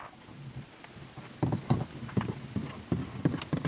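Light plastic taps and clicks of a toy unicorn and carriage being set down and moved by hand on a tabletop. The run of faint taps, about four a second, starts about one and a half seconds in.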